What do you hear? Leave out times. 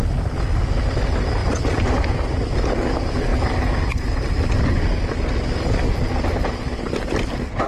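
Mountain bike rolling fast over rocky dirt singletrack, wind rumbling on the microphone, with the tyres crunching and the bike rattling and knocking over rocks throughout.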